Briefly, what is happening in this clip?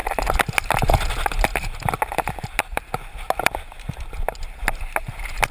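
Mountain bike descending a rough dirt trail: a dense, continuous clatter of knocks and rattles as the bike jolts over roots and rocks.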